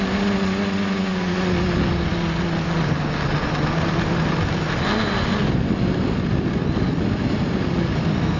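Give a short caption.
Electric motors and propellers of an H-frame FPV quadcopter buzzing as heard from its onboard camera. The pitch dips and climbs again several times as the throttle changes, over a rough low rumble.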